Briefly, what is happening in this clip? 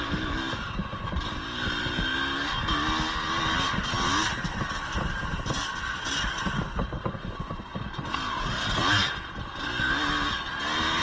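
Yamaha IT 250 two-stroke single-cylinder dirt bike engine revving up and dropping back again and again as it is ridden hard over rough ground. A steady rough rattle and knocking runs underneath.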